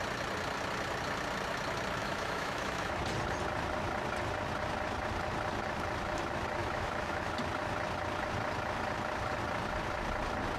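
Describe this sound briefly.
Heavy truck engine idling steadily.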